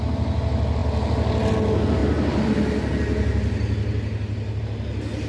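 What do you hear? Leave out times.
An approaching passenger train hauled by a diesel locomotive: a low, steady engine drone grows louder.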